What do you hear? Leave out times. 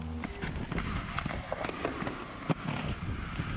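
Inline skate wheels rolling over concrete in a skatepark bowl: a continuous rolling noise dotted with short clicks and knocks.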